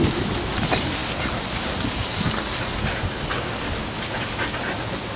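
A dog mouthing and chewing a clump of shed sheep wool in the grass, with scattered small clicks and rustles. A brief low rumble comes right at the start.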